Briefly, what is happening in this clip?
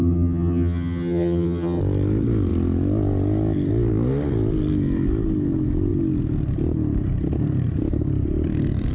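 Kawasaki KLX pit bike's small four-stroke single-cylinder engine, heard from on board while it is ridden along a dirt trail, revving up and dropping back over and over as the rider opens and closes the throttle.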